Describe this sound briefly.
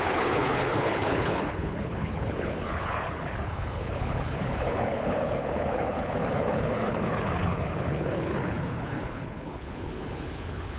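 Fighter jet engines in a string of low flybys, a loud rushing jet noise that is cut abruptly several times between passes.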